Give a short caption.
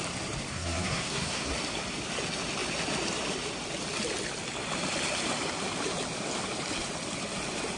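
Steady rush of a fast brown river washing against a sloped concrete weir bank, with small waves breaking along the waterline.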